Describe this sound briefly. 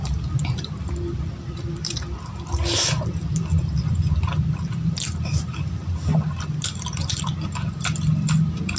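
Close-up eating sounds: chewing a mouthful of jeera rice and dal, with many short, wet mouth clicks throughout.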